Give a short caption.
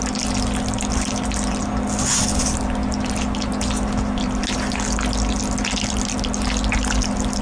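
Close-miked eating sounds: jjajang noodles slurped and chewed, with many short wet mouth noises and a few sharp clicks.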